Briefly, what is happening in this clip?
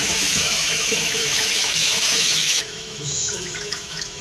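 Kitchen tap running into a stainless steel sink, the stream splashing over raw chicken wings in a plastic tray as they are rinsed by hand.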